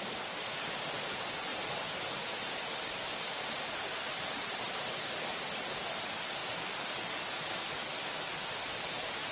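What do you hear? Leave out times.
Waterfall pouring steadily into a rock pool: a constant, even rush of falling water.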